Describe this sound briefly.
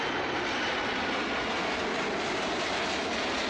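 United Boeing 767-400 twin-engine jet arriving: its engine noise grows slowly louder.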